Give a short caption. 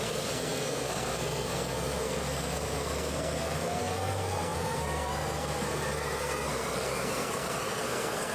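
AgustaWestland AW109 twin-turbine helicopter starting up.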